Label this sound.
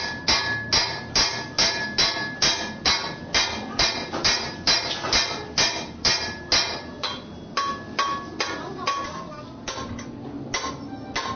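hammer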